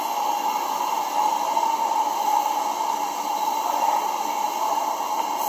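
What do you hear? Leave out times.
Steady noise: an even hiss with a constant tone running through it, with no distinct events.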